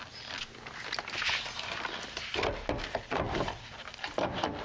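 Steel lower door hinge of a Mercury Grand Marquis rear door being worked loose by hand: soft handling noise, then from about halfway a quick run of sharp metal clicks and knocks as the hinge strikes the door and pillar while it comes free.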